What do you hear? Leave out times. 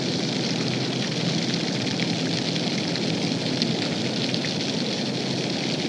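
Steady outdoor background hiss with a faint crackle, unchanging throughout and with no distinct animal or mechanical sound standing out.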